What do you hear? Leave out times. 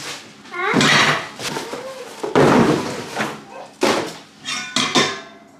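A stainless steel fondue set being unpacked and put together.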